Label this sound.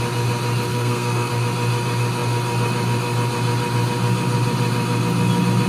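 kitten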